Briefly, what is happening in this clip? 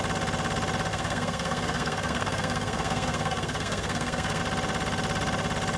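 A Super 8 film projector running, a steady mechanical whir with a fine rapid clatter.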